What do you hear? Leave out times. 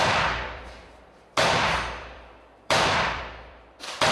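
A run of gunshots from a competitor's firearm.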